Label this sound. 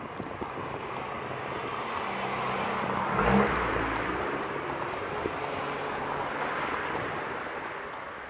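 horse hooves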